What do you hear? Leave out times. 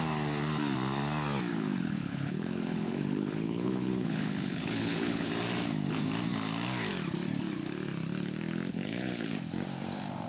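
Trail dirt bike engines revving hard, over and over, the pitch climbing and dropping with the throttle; at times more than one bike is heard at once.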